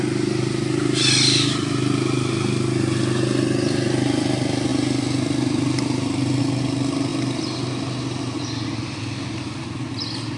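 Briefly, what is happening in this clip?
A small engine running steadily at an even pitch.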